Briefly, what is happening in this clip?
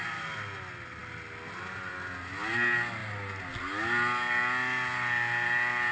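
Arctic Cat 600 two-stroke snowmobile engine running at high revs under load on an uphill climb. The engine note dips briefly and picks back up several times.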